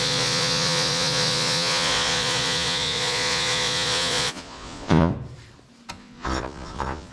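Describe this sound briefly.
Bosch angle grinder with a wire wheel brush running steadily at one even pitch while brushing a small metal part.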